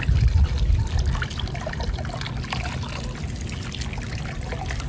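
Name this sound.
water tap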